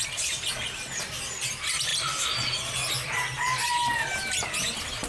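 Caged songbirds fluttering their wings against the perches and bars, with short chirps and a few whistled notes from many birds, the whistles clearest around the middle.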